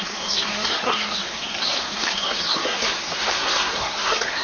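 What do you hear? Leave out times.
Muddy pond water sloshing and splashing irregularly as a mosquito net is dragged through it by people wading.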